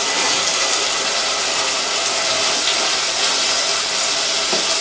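Chopped tomato and green chilli sizzling steadily in hot oil in a steel pot, with a steel ladle stirring them toward the end.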